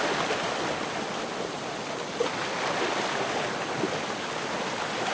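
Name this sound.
ocean waves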